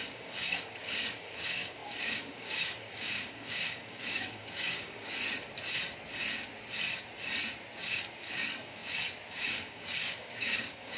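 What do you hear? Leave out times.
Rope running back and forth through an overhead pulley as a shoulder-exercise pulley's handles are pulled in turn.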